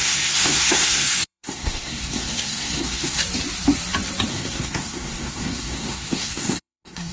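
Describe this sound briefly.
Egg fried rice being fried in a kadai and stirred with a spatula.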